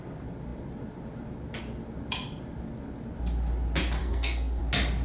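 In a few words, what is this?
chess pieces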